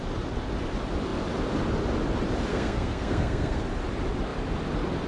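Sea surf washing and breaking over boulders, a steady rush of churning water, with a head-on wind buffeting the microphone.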